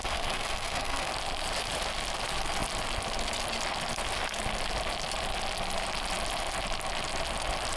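A skillet of chicken, onions and cheese in sauce sizzling steadily on a grill over a wood fire, with a couple of sharper pops about three and a half seconds in.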